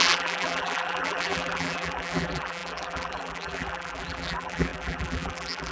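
Seaside outdoor ambience: a steady wash of wind and surf, louder for a moment at the start and then dropping abruptly, with faint short bird chirps in the middle and a few soft low knocks near the end.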